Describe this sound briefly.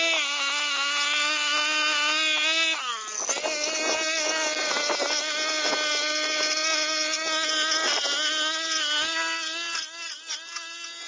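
Backpack brush cutter's small engine running at high revs as it cuts weeds.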